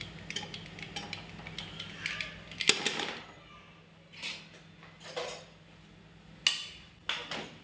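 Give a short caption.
A spoon clinking and scraping against a metal cooking pot as rice and chicken korma are layered for biryani.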